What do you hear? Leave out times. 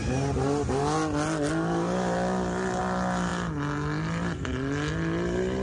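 Side-by-side UTV engine revving and running under throttle. Its pitch drops and climbs again several times as the throttle is let off and opened up.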